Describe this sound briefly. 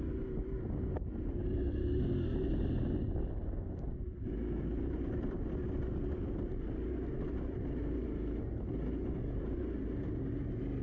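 Motorcycle riding a gravel track, first heard from on the bike as a dense engine and road rumble.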